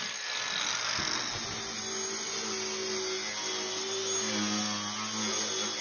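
Cordless angle grinder grinding along the rusty steel sill of a Ford Transit, taking it back to clean metal to find out whether it is too thin to weld. A steady motor whine under the grinding hiss, stopping near the end.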